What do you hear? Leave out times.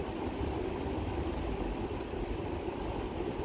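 Heavy rain pouring steadily on a paved street, a dense even hiss with a low rumble underneath.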